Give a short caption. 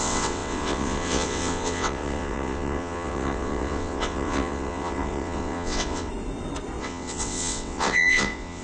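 TaoTronics HEPA air purifier's fan running at high speed.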